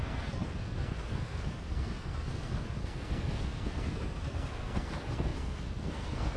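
Wind buffeting the microphone over seawater churning and splashing as horses wade through shallow surf.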